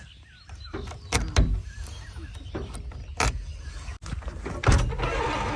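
Metal clicks and clunks from a JCB 3DX backhoe loader's cab door as its latch is worked and the door is opened, followed by boots on the steel step. There are a few separate knocks, the loudest about one and a half seconds in and again near five seconds.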